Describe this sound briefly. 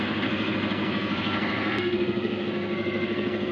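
A motor running steadily with a loud, even hum.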